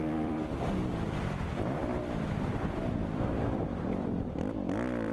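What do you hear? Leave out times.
Motocross bike engine heard from on the bike, revving up and falling back again and again as the rider accelerates and shifts through turns and straights of a dirt track.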